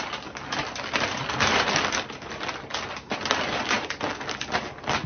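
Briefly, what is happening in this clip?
Large clear plastic vacuum storage bag crinkling and rustling as it is unfolded, shaken open and spread out by hand, with irregular sharp crackles throughout.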